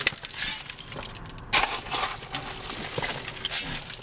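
Stone being shoveled: a shovel scraping and loose rock crunching and clattering in irregular bursts, with a loud crunch about one and a half seconds in.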